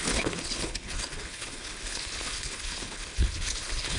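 Mountain bike rolling through long grass: a continuous crackling swish of grass against the tyres and frame, with sharp clicks and rattles from the bike over bumps, one near the start and two more later, and a low thump a little after three seconds.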